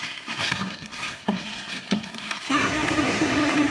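Countertop blender blending a fruit smoothie with a few pieces of mango just added. A few knocks come in the first couple of seconds, then about two and a half seconds in it settles into a loud, steady whir.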